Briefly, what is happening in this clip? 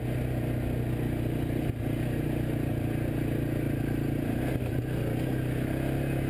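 ATV engine running steadily under way.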